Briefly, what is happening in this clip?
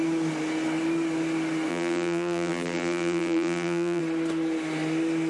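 Pellenc Rasion 2 battery lawn mower running under load, its electric motor and twin blades giving a steady whine. The pitch dips slightly here and there as it cuts through long grass.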